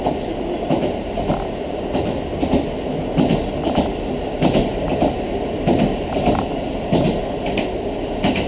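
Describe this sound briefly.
Diesel railcar running along the track, heard from inside the passenger cabin: a steady rumble of the train in motion, broken by frequent irregular knocks of the wheels on the rails.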